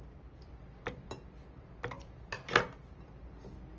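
A few light knocks and clicks, the loudest nearly three seconds in, as peeled garlic cloves are dropped into a plastic blender jug on top of cut chillies.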